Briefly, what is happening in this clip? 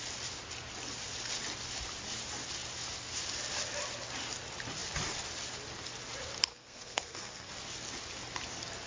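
Wild hog rooting through dry grass, a faint, uneven rustling and crackling of stalks as it feeds.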